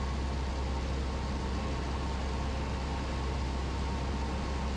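Cessna 172's piston engine and propeller droning steadily in cruise, heard inside the cabin over a constant hiss of airflow.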